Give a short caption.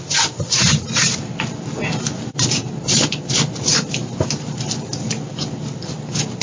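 Silicone spatula stirring chili sambal paste in an oiled metal wok, a quick, irregular run of short scraping strokes.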